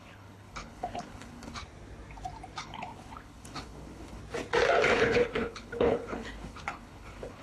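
Vegetable stock being poured from a plastic jug into a pot of thick blended tomato soup and stirred in, with small clicks of the utensils against the enamelled pot. A louder stretch of pouring and stirring comes about four and a half seconds in, with a shorter one just after.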